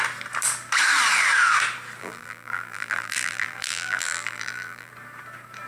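A cordless drill's motor runs in two short bursts while a spade bit is tightened into its keyless chuck. The second burst falls in pitch as the motor winds down. A few sharp clicks follow.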